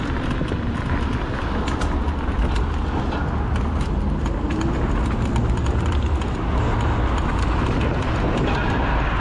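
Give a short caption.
Steady rush of wind over the microphone and tyre noise from a Dualtron Victor electric scooter riding at speed, with car traffic alongside.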